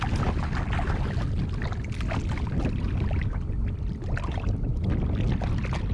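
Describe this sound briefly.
Wind buffeting the microphone in a steady low rumble, with water slapping and splashing against a kayak hull in many short irregular knocks.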